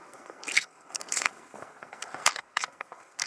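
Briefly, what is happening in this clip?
Dry brush and twigs crunching and snapping.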